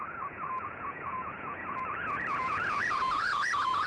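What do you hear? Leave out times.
Shortwave digital-mode picture transmission (MFSK picture) heard through a communications receiver.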